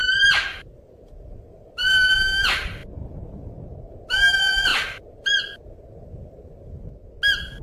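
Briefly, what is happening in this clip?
Siberian musk deer calling.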